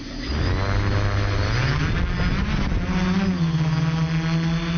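Quadcopter drone's motors and propellers spinning up for takeoff: a buzzing whine that rises in pitch about two seconds in, then holds steady as it lifts off.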